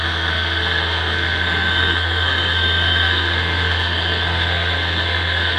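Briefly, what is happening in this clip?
Bus engine running steadily at idle, turning the drive belt over an idler pulley assembly to the air-conditioning compressor. It is a constant hum with a steady high whine over it.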